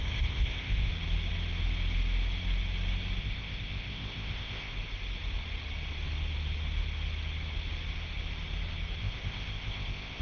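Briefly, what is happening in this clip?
Loud, steady wind rush and road noise on a GoPro mounted on the roof of a moving car.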